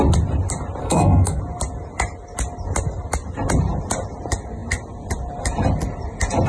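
Steady, even ticking, about three sharp clicks a second, with a louder low rumble about a second in.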